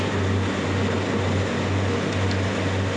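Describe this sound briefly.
A milk analyzer running.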